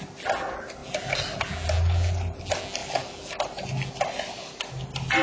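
Irregular small clicks and ticks of a screwdriver working the last screws out of a plastic laptop base, with a louder brief knock and rattle near the end.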